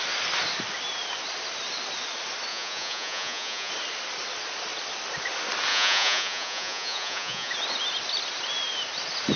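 Open-country ambience: a steady hiss with faint, high chirps of small songbirds scattered throughout, and a brief rush of noise about five and a half seconds in.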